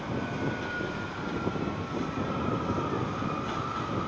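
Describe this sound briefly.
Subway train approaching along elevated track: a rumble that grows louder.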